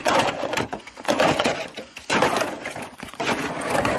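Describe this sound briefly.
Ice in a black rubber livestock water tub being broken up and scooped out.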